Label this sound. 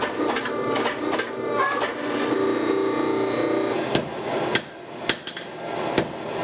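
hammer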